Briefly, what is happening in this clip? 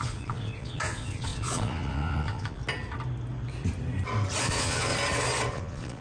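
Quarter-inch drive hand ratchet working transmission pan bolts loose. There are scattered sharp clicks.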